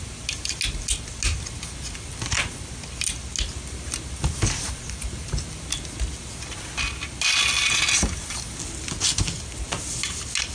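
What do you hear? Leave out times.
LEGO bricks being handled and pressed together: irregular sharp plastic clicks and snaps.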